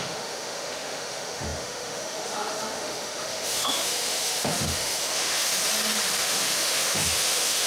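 Marinated chicken pieces sliding into hot ghee and fried onions in a wok, the sizzle jumping up about three and a half seconds in and growing louder as more meat goes in. A few soft thumps of the spatula against the plate and pan.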